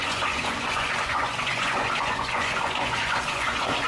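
Whole scad frying in hot oil in a non-stick pan: a steady sizzle with many small crackling pops.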